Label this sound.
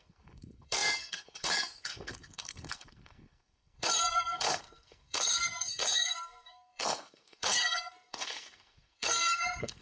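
pistol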